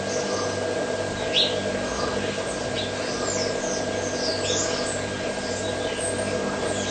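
Birds chirping in short, high, scattered notes, over a steady low hum. One sharper tick stands out about one and a half seconds in.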